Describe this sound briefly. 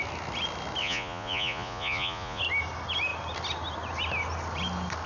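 A bird singing a long run of short, quick, slurred high notes over a faint steady low hum.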